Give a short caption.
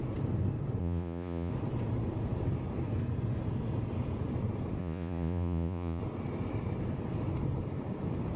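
Cessna 172N's four-cylinder Lycoming O-320 engine running steadily with the propeller turning, heard from inside the cabin, over the rumble of the wheels rolling on the runway.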